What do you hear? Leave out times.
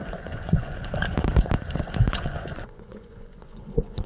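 Muffled underwater sound: a low rumble of moving water with scattered sharp clicks and knocks.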